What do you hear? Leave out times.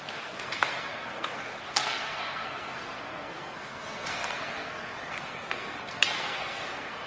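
Ice hockey play: sharp clacks of sticks and puck and knocks against the boards, a handful spread through.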